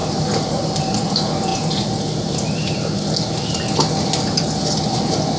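Hands handling a raw turkey: faint wet squelches and a few small clicks as the skin and flesh are worked, over a steady low background hum.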